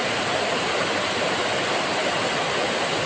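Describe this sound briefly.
Waterfall spilling down a rock face into a pool: a steady, unbroken rush of falling water.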